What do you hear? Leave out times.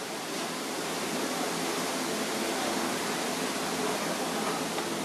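Steady rushing kitchen background noise.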